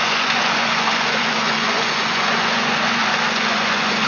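A steady low motor hum over an even wash of noise, unchanging in level.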